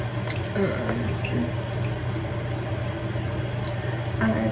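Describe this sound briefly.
Bathroom sink faucet running steadily into the basin.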